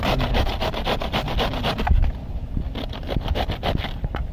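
Fast, rhythmic scraping or rasping strokes, about five a second, then one heavy low thump about two seconds in, followed by scattered sharp knocks.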